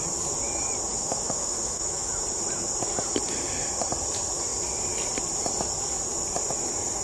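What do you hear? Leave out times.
Steady, unbroken high-pitched insect chorus, with a few faint ticks over it.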